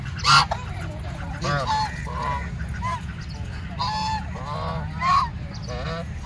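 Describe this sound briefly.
Domestic geese and ducks calling, with loud honks coming in quick runs.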